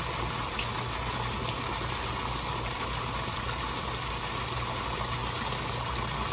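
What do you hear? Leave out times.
Steady rush and splashing of koi pond water as koi feed at the surface, over a low steady hum.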